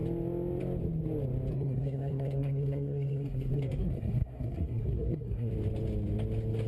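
A Subaru rally car's flat-four engine pulling at fairly steady revs, heard from inside the cabin, over clatter and ticks from the gravel road under the car. The engine note steps down about a second in and briefly drops out about four and a half seconds in.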